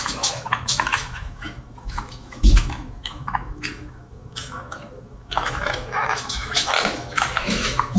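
Damp leather holster being pressed and shaped by hand around a plastic blue-gun revolver: irregular small clicks, creaks and rubbing of the wet leather and plastic, with one sharp thump about two and a half seconds in.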